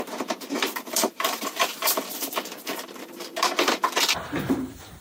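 Rubbing, scuffing and quick small clicks of an Ergolock foam knee pad being pushed and worked into place against a Sea-Doo Spark's plastic hull, a busy run of taps and scrapes that eases off about four seconds in.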